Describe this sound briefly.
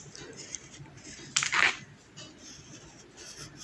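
Black colored pencil scratching on paper in short, repeated strokes as lines are hatched and drawn in, with a few sharper, louder strokes scattered through.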